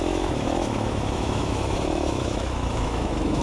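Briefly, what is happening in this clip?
Dirt bike engine running under way on a rough track, its revs rising and falling with the throttle.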